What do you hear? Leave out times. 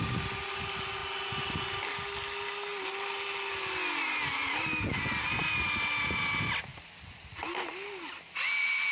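A Huina remote-control toy excavator's small electric motors whining as the arm and bucket move.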